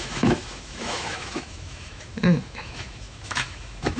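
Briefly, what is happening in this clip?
A ribbon being pulled off a cardboard gift box.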